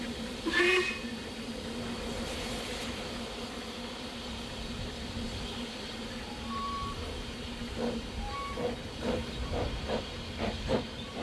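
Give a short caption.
Narrow-gauge steam locomotive pulling its train away.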